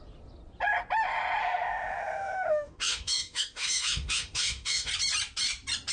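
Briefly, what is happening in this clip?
A series of animal calls. First, cheetah sounds with quick repeated calls over a low steady rumble.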